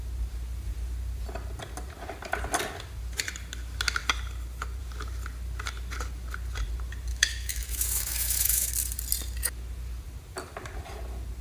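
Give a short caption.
Small foam beads, sequins and glitter poured from plastic containers onto slime in a glass tray, crackling and pattering in two longer pours, with scattered clicks of the plastic containers. A steady low hum runs underneath.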